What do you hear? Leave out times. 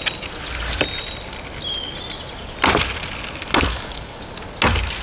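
Hatchet chopping side branches off a felled birch pole.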